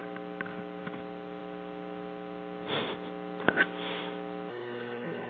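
Steady electrical mains hum, a stack of even buzzing tones in the recording, with a couple of faint short noises about halfway through.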